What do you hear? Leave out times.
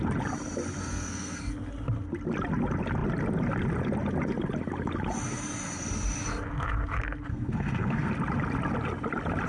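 Scuba diver breathing through a regulator underwater.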